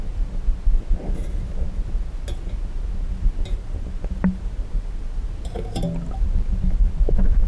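Muffled underwater sound heard through a submerged camera: a constant low rumble of moving water, with scattered faint clicks and knocks as a wire crab rake is dragged through seagrass on a sandy bottom, one sharper knock about halfway through and a small cluster a little later.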